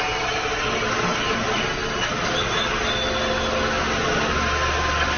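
Tormach PCNC 1100 CNC mill cutting aluminum with a quarter-inch high-speed-steel end mill at 5100 RPM: a steady machining noise with no breaks.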